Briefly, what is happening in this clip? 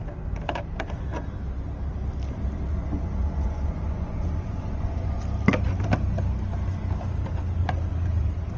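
Hands mixing and crumbling dry, clumpy potting soil with pieces of banana peel: scattered crackles and rustles over a low rumble.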